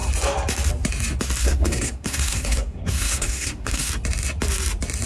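Repeated scraping strokes, each about half a second to a second long with short breaks between them, over a steady low hum.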